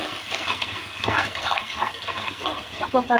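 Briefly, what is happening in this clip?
Onion paste and spice masala frying in oil in a metal pan, with a steady sizzle and the spatula repeatedly scraping and clicking against the pan as it is stirred. This is the bhuna stage, the masala being fried down.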